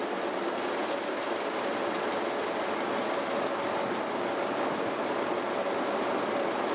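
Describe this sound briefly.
Antique engine-driven circular sawmill running steadily, its big blade spinning free between cuts, with a constant mechanical drone and rattle.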